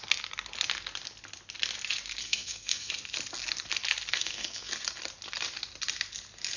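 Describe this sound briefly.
Foil-lined plastic protein-bar wrappers crinkling as hands handle and fold them back.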